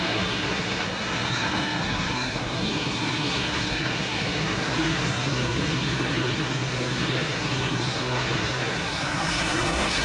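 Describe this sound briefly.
Boeing 787 Dreamliner's twin turbofan engines running at taxi power as the airliner taxis close by, a steady jet hum with a whine that grows gradually louder.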